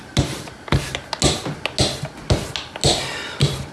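Rolling pin working tortilla dough on a marble countertop, giving a sharp knock about twice a second in an even rhythm with the back-and-forth strokes.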